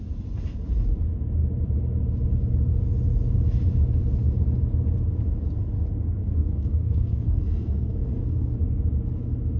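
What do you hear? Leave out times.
Car driving up a winding paved road, heard from inside the cabin.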